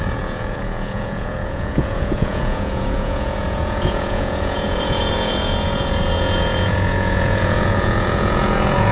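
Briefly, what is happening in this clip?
A car driving along: steady engine and road rumble, with wind buffeting the microphone.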